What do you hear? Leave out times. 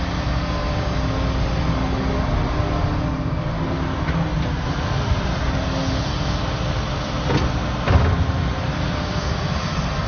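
Hydraulic excavators working topsoil.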